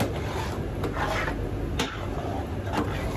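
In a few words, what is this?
metal spoon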